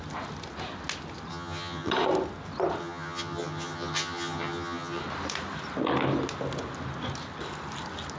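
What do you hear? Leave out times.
A knife chopping on a wooden surface.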